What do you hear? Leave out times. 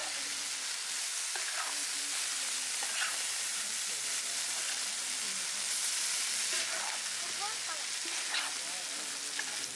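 Parrot fish pieces, masala and curry leaves sizzling in coconut oil on a wide flat pan, with a steady frying hiss.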